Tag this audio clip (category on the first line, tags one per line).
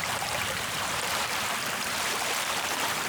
Soundscapes > Nature
ambiance
ambient
beach
coast
field-recording
nature
ocean
pier
sea
sea-shore
seaside
shore
soundscape
surf
water
wave
waves